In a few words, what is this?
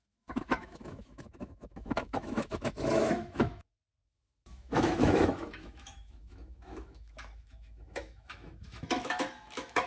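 tow bar bracket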